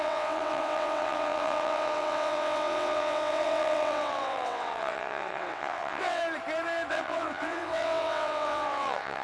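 Football commentator's drawn-out goal cry, "gol" held on one steady note for about four seconds before its pitch slides down, then excited wavering shouting with a second held note that falls away near the end.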